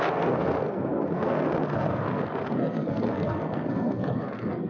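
Wind buffeting the microphone on a moving scooter: a steady rushing noise with rough gusty streaks, loudest near the start and easing a little toward the end.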